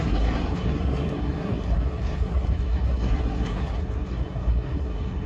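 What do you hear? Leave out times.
New York City subway train running on the track: a steady rumble with wheels clicking over rail joints, slowly getting quieter.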